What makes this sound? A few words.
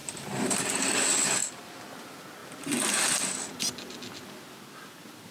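curtain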